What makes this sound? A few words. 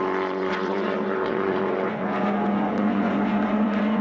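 race car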